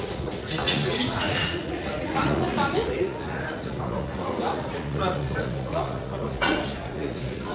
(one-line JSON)
{"title": "Großer Arbersee, Arberseestraße, Bayerisch Eisenstein, Deutschland - Im Arberseehaus", "date": "2019-12-26 11:25:00", "description": "Kurze Sequenz aus dem inneren des Arberseehaus.", "latitude": "49.10", "longitude": "13.16", "altitude": "943", "timezone": "Europe/Berlin"}